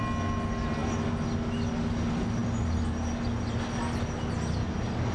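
Steady city street traffic rumble, with the ringing of the large bronze clock bell dying away in the first second or two after its last strike.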